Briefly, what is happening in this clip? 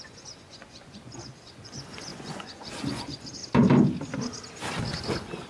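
Canoe paddle strokes through calm water.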